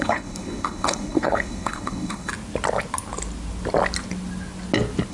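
Close-up mouth sounds of eating and drinking: soft wet chewing, smacks and swallowing clicks, with one sharper click a little before the end.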